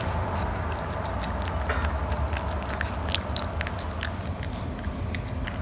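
A Pekingese gnawing and licking a stick-shaped dog chew: faint, irregular wet clicks and crunches, over a steady low hum.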